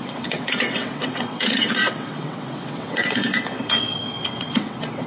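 Metallic clicks and rattles of a drum-brake hold-down spring and its retainer cup being pressed in and given a quarter turn with a hold-down spring tool, in three short clusters, with a brief metallic ring about three and a half seconds in.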